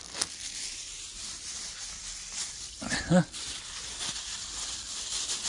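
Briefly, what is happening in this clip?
A thin plastic bag crinkling and rustling as cat food is unwrapped and tipped out onto concrete.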